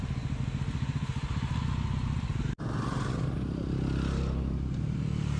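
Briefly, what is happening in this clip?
Motorcycle riding along the road: engine running under a heavy rush of wind noise. The sound changes abruptly several times, as short riding segments are joined together.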